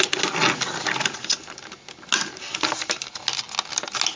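Hard plastic parts of a Transformers Human Alliance Sideswipe toy clicking and knocking irregularly as the figure is handled and its parts are pushed into place, with one sharper click about halfway through and a few quick clicks near the end.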